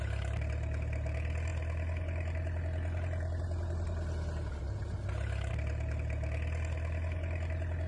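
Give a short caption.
Looped engine-idling sound for an RC toy tractor: a steady low engine drone with a higher hum.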